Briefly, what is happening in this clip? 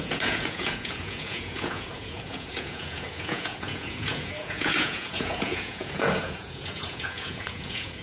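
Cardboard toothbrush boxes and bamboo toothbrushes being handled on a tabletop: a handful of sharp taps and knocks as a brush is slid out of its box and set down, over a steady background hiss.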